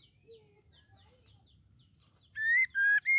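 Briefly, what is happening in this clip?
Female white-rumped shama calling.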